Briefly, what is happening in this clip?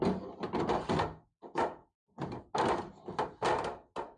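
Shelf panel of a lightweight folding display-counter table being fitted onto its holders: an irregular run of knocks, thunks and scrapes as the panel bumps and slides against the table frame.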